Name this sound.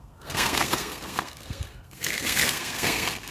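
tarp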